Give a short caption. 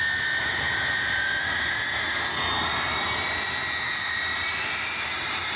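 Jet engines of a jet-powered semi truck running hard: a loud, continuous rushing roar with steady high-pitched whines.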